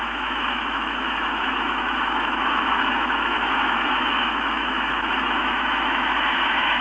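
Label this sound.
jet engine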